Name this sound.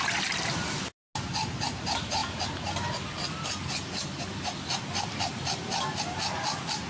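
fish scaling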